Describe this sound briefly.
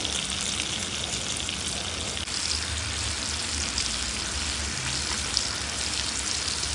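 Chicken breasts frying in oil in a pan.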